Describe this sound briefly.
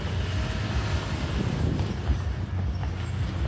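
Toyota Tacoma pickup driving over a rough dirt trail: a steady low rumble of engine and tyres, with the body and gear rattling and knocking now and then over the bumps.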